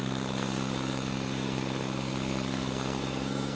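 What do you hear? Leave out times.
Carlton stump grinder's engine running steadily as its cutting wheel grinds down a tree stump.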